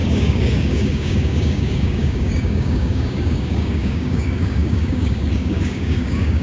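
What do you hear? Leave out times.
Manifest freight train rolling past, its covered hopper cars making a steady low rumble of steel wheels on the rails.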